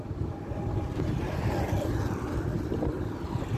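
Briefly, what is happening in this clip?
Steady outdoor street noise.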